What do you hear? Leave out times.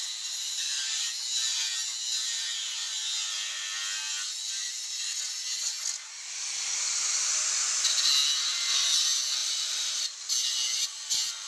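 Bosch GWS 060 angle grinder with a cutting disc cutting through rusty steel angle iron: a continuous, loud, high grinding screech. It dips and flickers briefly a few times as the disc's contact with the steel changes.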